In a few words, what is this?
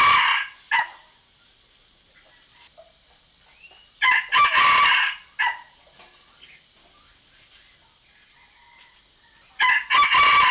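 rooster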